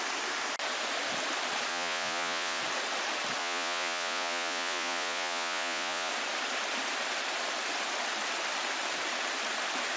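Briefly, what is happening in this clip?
Steady rushing water, an even hiss with no let-up.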